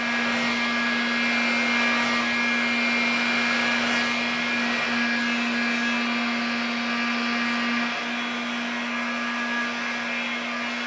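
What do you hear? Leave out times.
Electric heat gun running steadily, its fan blowing hot air over wet epoxy resin: a steady motor hum under a loud rush of air.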